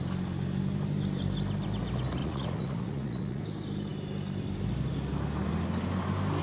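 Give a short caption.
Off-road SUV engines running at low speed as the 4x4s crawl one after another through ruts and mud.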